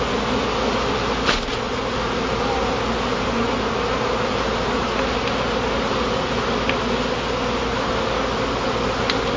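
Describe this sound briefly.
Many honey bees buzzing steadily around a colony opened up in a wall void.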